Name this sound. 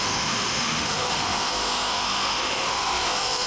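hair clipper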